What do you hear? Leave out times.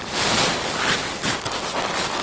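Crinkly Dyneema fabric of a Zpacks Duplex tent rustling and crumpling in irregular handfuls as the tent is gathered up, rolled and stuffed into its stuff sack.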